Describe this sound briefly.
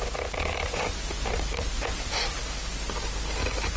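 Fingernails slowly scratching a black fabric-covered Polaroid sunglasses case, raking its zipper teeth and woven textured surface in a steady run of short rasping strokes.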